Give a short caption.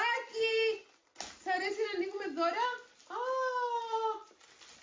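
A large dog whining in long, drawn-out cries: a first one that slowly falls in pitch.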